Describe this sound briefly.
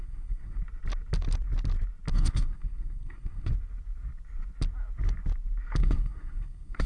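Wind buffeting a body-worn camera's microphone on a mountain bike riding down a rough dirt trail, under frequent sharp, irregular clatters and knocks from the bike and tyres jolting over bumps.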